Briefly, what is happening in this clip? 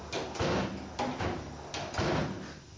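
Metal drawers of a Husky tool chest, running on ball-bearing slides, being pulled open and pushed shut several times, with knocks as they close.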